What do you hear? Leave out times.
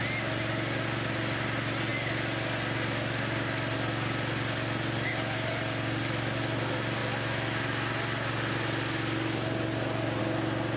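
An ambulance pulling away, briefly sounding its German two-tone siren (Martinshorn) through about two high–low cycles. After a sudden cut, a small petrol engine runs steadily, the fire brigade's portable high-performance smoke-ventilation fan blowing smoke out of the building.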